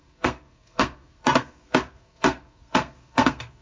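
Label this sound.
drumsticks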